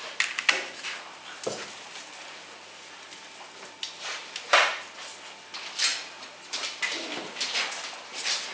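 Bear cubs scrabbling and clambering at a door and a fridge on a tiled floor: an irregular run of sharp knocks, scrapes and clatter, the loudest knock about four and a half seconds in.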